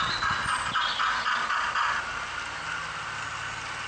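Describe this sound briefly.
Sound of a 00-scale model steam locomotive running on a garden layout.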